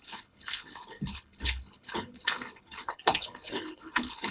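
A hand mixing a thick, wet semolina and ground-pea batter in a glass bowl: faint, irregular squishing strokes.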